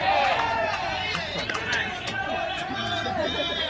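Several raised voices calling out over one another, loudest in the first second.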